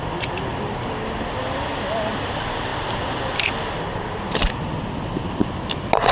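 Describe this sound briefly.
Metal clinking and jangling of via ferrata carabiners against the steel safety cable as the climber moves along it: a few single clicks.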